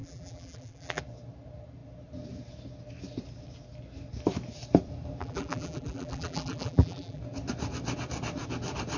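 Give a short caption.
A small square of sandpaper rubbed by hand along the edge of a leather-and-canvas wallet, sanding down the worn, damaged edge before it is re-coated. A few light handling knocks come first.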